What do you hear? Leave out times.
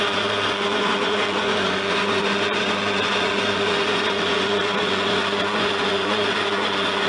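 Electric countertop blender running, blending bananas, milk and sugar into a milkshake.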